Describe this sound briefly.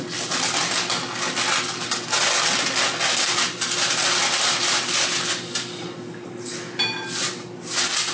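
Spatula stirring and scraping granola across a parchment-lined metal baking sheet.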